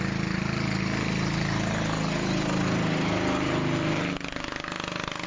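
A small engine running, rising a little in pitch and then easing off about four seconds in.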